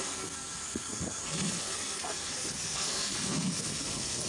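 VR Class Hr1 'Ukko-Pekka' steam locomotive hissing steam steadily as it pulls away, with two low puffs about a second and a half and three and a half seconds in.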